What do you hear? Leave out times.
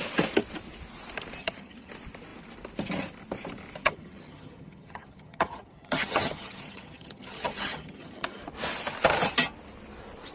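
Rubbish being rummaged in a dumpster: plastic bin bags rustling and items knocking and clattering as they are shifted, in irregular bursts with short clicks between them.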